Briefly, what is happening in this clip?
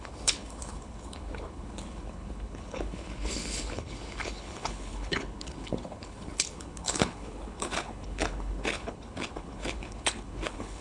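A person biting and chewing pan-fried chicken wings.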